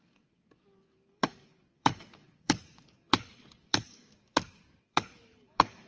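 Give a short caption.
Large fixed-blade knife chopping into a wooden branch.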